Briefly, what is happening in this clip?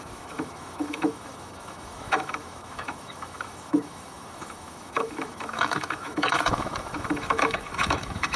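Irregular light clicks and taps from birds at a backyard feeder, over a faint steady hum.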